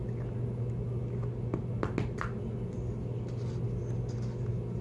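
A few small sharp clicks, four close together about two seconds in, from a small object being handled and pressed in the fingers, over a steady low hum.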